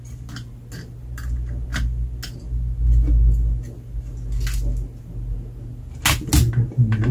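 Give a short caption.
Small scattered clicks and taps of a screwdriver, screws and plastic parts as a Casio calculator's circuit boards are unscrewed and lifted out of the case.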